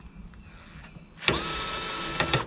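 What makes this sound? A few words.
electric screwdriver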